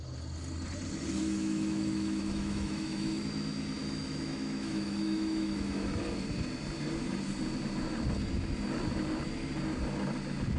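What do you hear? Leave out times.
Benchtop wood lathe running with a steady motor hum and high whine while a shop towel rubs finish onto the spinning wooden vase.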